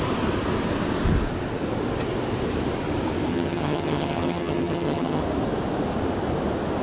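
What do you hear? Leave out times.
Fast glacial river rushing over rocks, a steady full roar of water.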